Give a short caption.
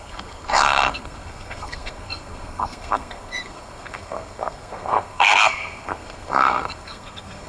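Flamingos honking with goose-like calls.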